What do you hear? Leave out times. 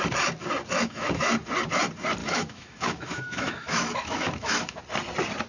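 Hacksaw cutting a thin sheet of 3 mm mahogany plywood by hand, a rasping back-and-forth stroke after stroke.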